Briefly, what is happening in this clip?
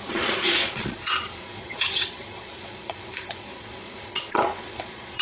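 Small metal spoons clinking and scraping against glassware as a crab-and-mayonnaise filling is scooped out of a glass bowl. There are several separate clinks.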